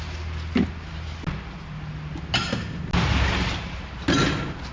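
Go-kart parts being unpacked from a cardboard box: several separate knocks and thumps as parts are handled and set down, with rustling of packing paper.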